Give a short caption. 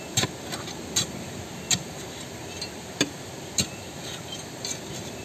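A shovel digging in a shallow muddy pool, striking stones and gravel in sharp, irregular clinks and knocks that come in quick clusters at times. A steady hiss of running water lies under it.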